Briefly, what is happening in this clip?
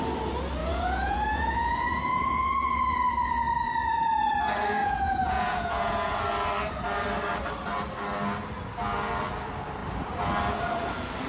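Fire truck siren wailing in long rising and falling sweeps, the pitch sliding slowly down after each peak, over the trucks' engine noise.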